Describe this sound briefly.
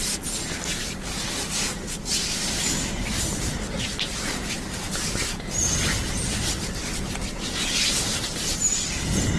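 Hands rubbing bare skin on the arms close to the microphone: a continuous dry, hissing brush of skin on skin.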